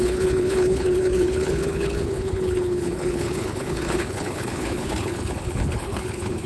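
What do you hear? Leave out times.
A go-kart's small engine running at high revs while the kart is driven, its pitch wavering up and down with the throttle over a steady rushing noise.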